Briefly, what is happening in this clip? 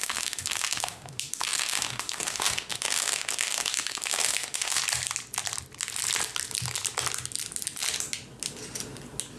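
Clear plastic cellophane bag around a candy apple crinkling continuously as it is handled and turned close to the microphone.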